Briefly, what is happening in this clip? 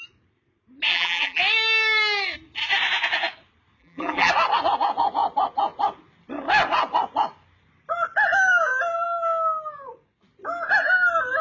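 A man imitating animal calls with his voice: a run of about nine separate calls with short gaps, some sliding down in pitch, some wavering, the last two long and held.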